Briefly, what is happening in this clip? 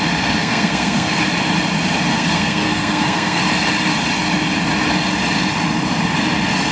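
Airbus A330-200's GE CF6-80 turbofan engines running at taxi power.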